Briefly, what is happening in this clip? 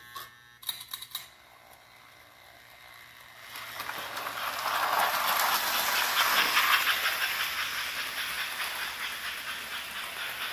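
American Flyer 346 0-8-0 model steam locomotive pulling a log car.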